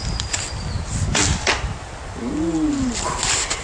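A traditional wooden bow being shot: one sharp, loud snap of the string on release about one and a half seconds in, followed a quarter second later by a softer knock of the arrow striking the foam target.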